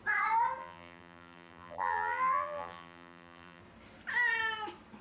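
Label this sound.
cat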